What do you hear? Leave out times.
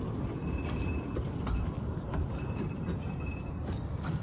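Narrow-gauge railway carriages rolling slowly past on the track: a steady low rumble of the wheels with irregular clicks and knocks at the rail joints.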